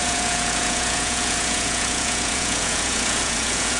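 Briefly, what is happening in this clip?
Honda GC190 single-cylinder small engine running steadily as it drives the log splitter's hydraulic pump while the ram is cycled.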